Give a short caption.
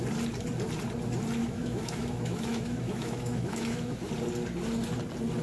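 Brastemp top-load washing machine agitating on its turbo setting at a low water level: a steady motor hum with the agitator churning clothes and water back and forth in an even, repeating sloshing rhythm.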